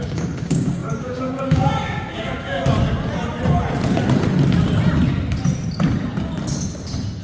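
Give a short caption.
Basketball game sounds in an echoing gym: a ball bouncing on the hardwood court as it is dribbled, under indistinct shouts and chatter from players and spectators.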